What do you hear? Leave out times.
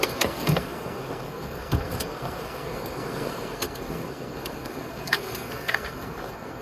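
Scattered light clicks and rattles of hands handling a car stereo's bracket, screws and wiring plugs over a steady background hiss.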